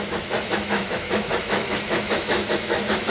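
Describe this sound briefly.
Narrow-gauge steam locomotive No. 190 'Lyd' working a train toward and past.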